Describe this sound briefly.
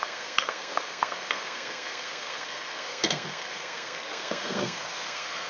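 Rice, ground beef and diced vegetables sizzling steadily in a pot on the stove.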